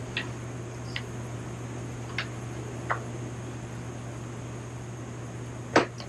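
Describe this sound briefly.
Scattered light clicks and taps of hands handling a 2008 aluminium iMac.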